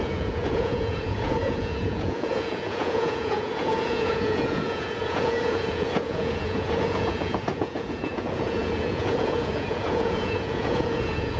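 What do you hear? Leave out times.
Loaded coal hopper cars of a freight train rolling past at speed: a steady rumble and clatter of steel wheels on the rails, with a steady whine over it.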